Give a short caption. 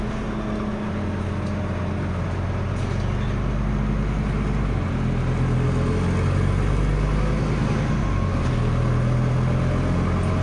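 Scania N320UB city bus's diesel engine and ZF automatic gearbox heard from inside the bus while driving. The engine note and a whine rise and fall several times as it accelerates, shifts and slows.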